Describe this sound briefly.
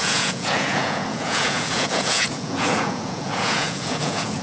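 Hands squeezing and crumbling clumps of dry black sand: a continuous crunchy crackle broken by frequent, irregular sharper crunches as the clumps break apart.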